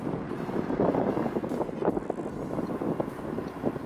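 Wind rushing over the microphone, with the Honda Super Cub 110's small single-cylinder engine running underneath as the bike rides along in traffic. The sound is a steady, fluttering rush with no clear engine note standing out.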